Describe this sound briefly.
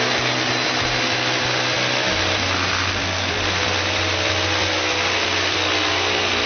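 Corded electric drill running steadily as it bores into the wall at the joint with the floor.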